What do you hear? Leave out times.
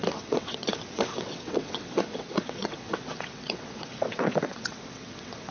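Close-miked eating of a whipped-cream strawberry sponge cake: soft, wet chewing and mouth sounds, mixed with a metal fork cutting into the sponge and tapping and scraping against the cake board, in many sharp, irregular clicks.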